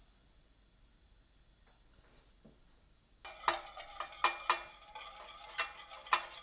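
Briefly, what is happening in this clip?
A wire whisk beating sugar into a little milk in a small enamel saucepan to dissolve it, its wires tapping and scraping quickly against the pan, which rings with each tap.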